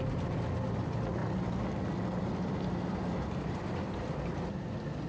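Fishing boat's engine running steadily, under an even hiss of spraying water.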